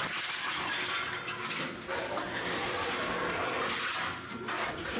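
Tomra T-53 reverse vending machine taking in aluminum cans: its intake mechanism runs with a steady loud whir while cans clink and rattle as they are fed through the opening one at a time.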